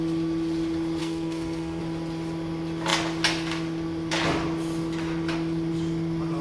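A metal wire rack clanking a few times, about two and a half to four seconds in, as a whole roast lamb is set down on it, over a loud steady hum.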